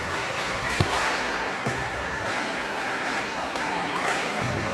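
A futsal ball being played on an indoor court: one sharp kick about a second in, then softer ball thuds, over spectators' chatter in the hall.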